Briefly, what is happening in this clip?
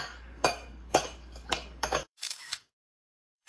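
A small metal spoon clinking and tapping against a stainless steel bowl as a toddler feeds herself, about ten sharp clinks in quick succession.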